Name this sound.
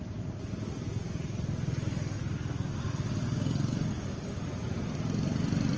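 rumble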